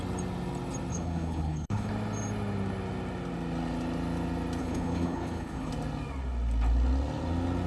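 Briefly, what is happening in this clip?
CAT D6R bulldozer's diesel engine working under load as the dozer pushes earth.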